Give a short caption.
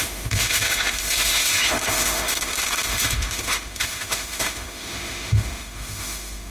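Clear plastic polybag crinkling and rustling as it is slit open and pulled off a plastic model kit sprue.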